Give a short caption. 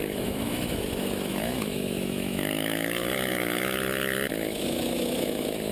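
KTM dirt bike engine running hard through sand, its pitch rising and falling repeatedly as the throttle opens and closes.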